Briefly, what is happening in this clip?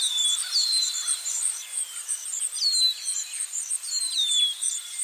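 Ambient forest soundscape: insects trill steadily in a high, rapidly pulsing drone.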